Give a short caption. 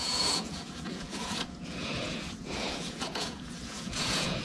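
Irregular rubbing and scraping handling sounds with a few light clicks.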